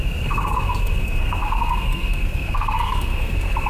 BiHu Park, Taipei City - in the Park
Frogs sound, Insects sound, Birdsong, Traffic Sound
Taipei City, Taiwan, 4 May 2014